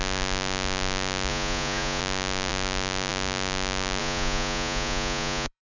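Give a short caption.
Steady electrical mains hum and buzz with hiss in the recording, made of many evenly spaced tones.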